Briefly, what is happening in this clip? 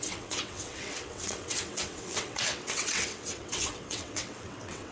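A deck of tarot cards being shuffled by hand: faint, irregular soft clicks and flicks of the cards slipping against each other, a few slightly sharper ones along the way.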